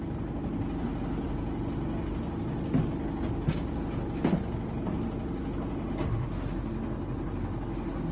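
Sailboat's engine running steadily, with a few sharp knocks about two and a half, three and a half and four and a half seconds in.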